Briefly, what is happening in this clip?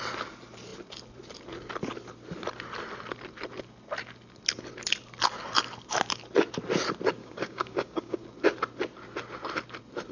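A person eating fried rice and crispy fried snacks close to a clip-on microphone.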